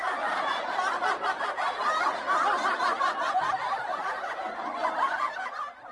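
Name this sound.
laughter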